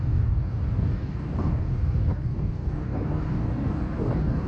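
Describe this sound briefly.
Heavy diesel truck traffic on a highway, engines running and tyres on the road: a steady low rumble.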